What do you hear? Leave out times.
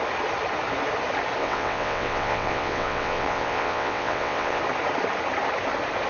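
Shallow, clear stream flowing over stones and pebbles, a steady rippling rush of water.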